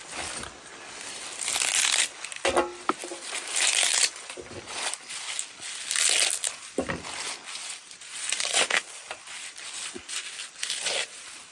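Tearing and crinkling rustles in irregular bursts a second or two apart, the loudest about one and a half, three and a half and six seconds in.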